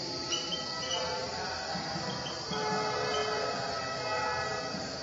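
Marker pen writing on a whiteboard: short, faint, high squeaks as the letters are written, over a low steady background rumble.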